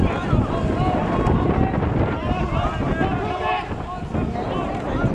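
Several voices shouting and calling over one another, the calls of players and onlookers at a canoe polo match, with wind rumbling on the microphone.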